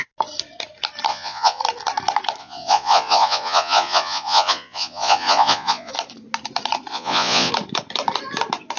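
Steel spoon whisking raw egg with chopped vegetables in a stainless steel tumbler: rapid, continuous clinking of spoon against the metal, with a brief pause about six seconds in.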